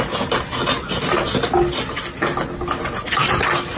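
Scissors cutting through a sheet of construction paper in a series of light, crisp snips, with a louder rustle of the paper being handled about three and a half seconds in.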